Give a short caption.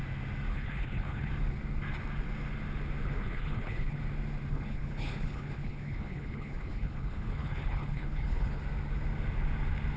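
Steady wind rushing over a GoPro's microphone high in the air under a parasail, with a constant low drone beneath it and a few brief soft buffets.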